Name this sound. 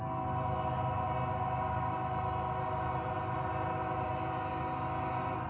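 train horn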